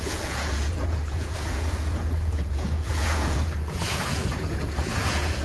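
Wind buffeting the microphone in gusts, over a steady low drone from the boat's motor and choppy river water washing along the hull.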